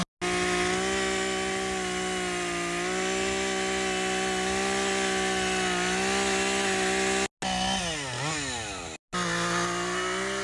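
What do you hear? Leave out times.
Petrol chainsaw running at high revs while cutting into a wooden log. Several times the engine note sags in pitch and climbs back as the chain bites and frees, and the sound breaks off abruptly for an instant a few times.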